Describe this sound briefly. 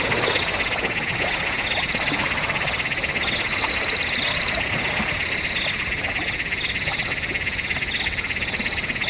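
Night-style chorus of frogs and insects at a waterhole.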